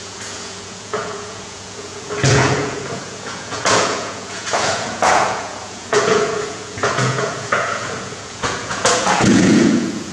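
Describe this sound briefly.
A plastic washbasin knocked, tipped and scraped over a tiled floor: a dozen or so irregular knocks and clatters.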